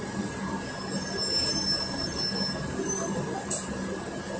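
Cabin noise inside a Volgabus 5270G2 city bus, with the steady hum of its Yuchai YC6L280N-52 compressed-natural-gas engine as it moves in traffic. Thin high-pitched squeals come through in the middle, and there is one sharp click near the end.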